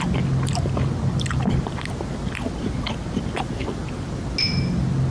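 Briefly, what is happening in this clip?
Close-miked mouth eating sounds.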